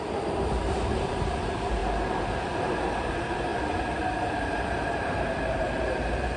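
Taipei Metro C371-series train pulling into an underground station: a steady rumble of the cars running along the platform, with a faint high whine over it as the train slows.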